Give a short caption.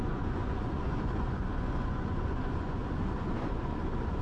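A 2013 Honda XRE300's single-cylinder engine running steadily at cruising speed, under heavy wind rush on the microphone, with a thin steady tone running through it.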